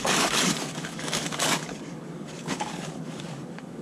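Trash being rummaged through by hand in a dumpster: crinkling and rustling strokes, busiest in the first two seconds, then quieter handling with a couple of light knocks.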